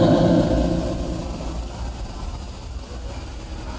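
The echo of a man's chanted Quran recitation fades away after a phrase ends, leaving a faint steady hiss for the rest of the pause.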